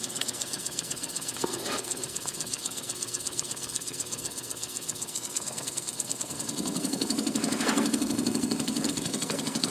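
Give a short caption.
Small homemade single-cylinder oscillating engine running on compressed air.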